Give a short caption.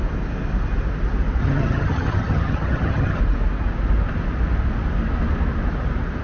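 City street ambience dominated by road traffic.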